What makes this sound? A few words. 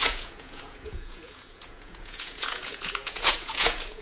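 packaging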